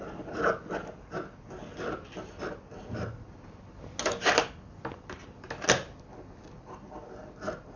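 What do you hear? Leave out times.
Scissors cutting through sheer fabric.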